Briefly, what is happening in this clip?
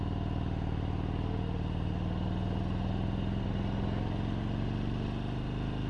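Harley-Davidson Sportster 1200's air-cooled 1200 cc Evolution V-twin pulls away from a standstill.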